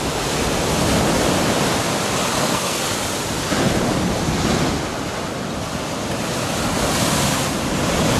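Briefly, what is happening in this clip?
Small Baltic Sea waves breaking and washing up a sandy shore.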